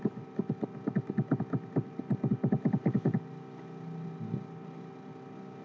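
Computer keyboard keys clicking in a quick run of about twenty taps as the Ctrl+D duplicate shortcut is pressed over and over, stopping about three seconds in. A steady hum runs underneath.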